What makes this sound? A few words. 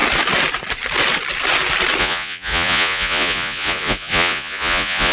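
static noise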